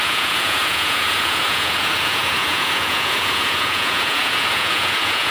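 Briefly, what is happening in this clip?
Water pouring steadily over a low weir, a constant rushing noise.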